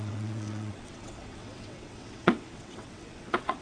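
A steady low hum that cuts off about a second in, then a few sharp clicks and knocks as hands handle the plastic air-filter housing and a ratchet under the bonnet.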